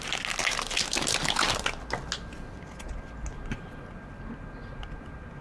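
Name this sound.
foil wrapper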